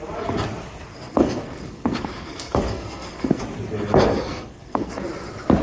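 Footsteps of a person walking, one step about every three-quarters of a second.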